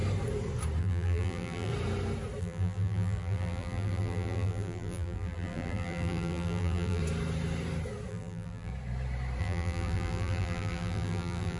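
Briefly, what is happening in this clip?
Caterpillar 3306 inline-six diesel in a 1999 Ford Sterling truck, running loudly under load. Its note rises and drops several times, as on gear changes.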